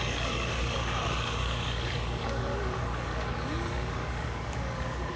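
Steady low rumble with an even background hiss, and faint distant voices now and then.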